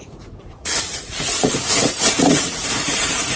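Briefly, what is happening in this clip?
Knocks and taps of a small metal vegetable cutter and carrot pieces on a wooden cutting board.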